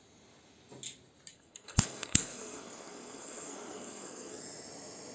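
Handheld butane blow torch being lit: some light handling clicks, two sharp igniter clicks a little past one and a half seconds in, then the steady hiss of the jet flame.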